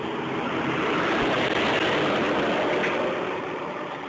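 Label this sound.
bus engine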